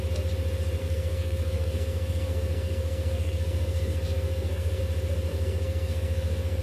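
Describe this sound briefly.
A steady low droning hum with a fast, even flutter, and a faint steady higher tone above it.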